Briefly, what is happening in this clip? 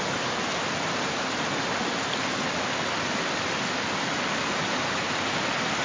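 Small mountain creek running over rocks.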